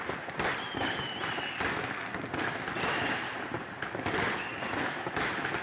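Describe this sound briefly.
Fireworks: many rockets bursting and crackling without a break.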